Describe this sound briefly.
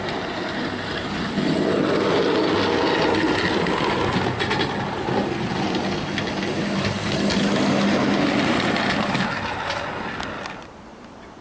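Model railway train running along the track, wheels clicking over the rail joints.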